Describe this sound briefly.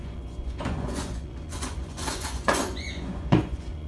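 Kitchen clatter.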